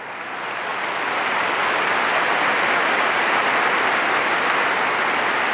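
Large crowd applauding, the clapping swelling up over the first couple of seconds and then holding steady.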